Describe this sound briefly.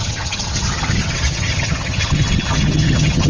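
Garden pond water feature splashing steadily, a constant hiss of falling water.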